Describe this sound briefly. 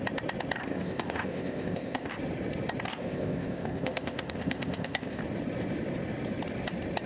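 Hammer striking red-hot file steel on an anvil: a quick, even run of sharp metallic blows.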